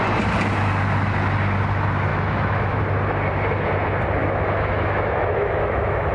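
Airbus A321neo jet airliner's engines rumbling steadily with a low hum as it rolls out along the runway just after touchdown.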